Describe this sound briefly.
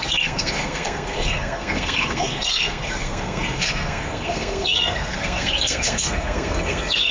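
Budgerigars chirping.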